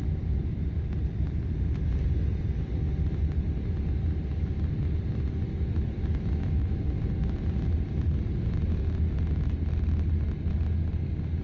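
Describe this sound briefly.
Boeing 777's jet engines at takeoff thrust, heard from inside the cabin, over a deep steady rumble from the wheels on the runway.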